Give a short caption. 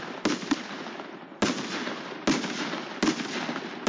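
Fireworks firing.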